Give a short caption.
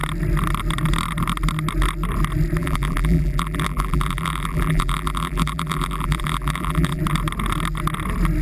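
Loud steady vehicle running noise, an engine drone mixed with heavy wind rushing over the microphone of a vehicle-mounted camera while driving.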